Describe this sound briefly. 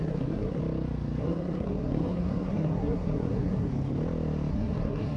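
Yamaha WR250F dirt bike's four-stroke single-cylinder engine running under load, its pitch rising and falling as the throttle opens and closes.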